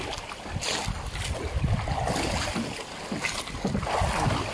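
Sea water lapping and splashing beside a small outrigger fishing boat as a long line is hauled in by hand, with wind rumbling on the microphone and a few short knocks.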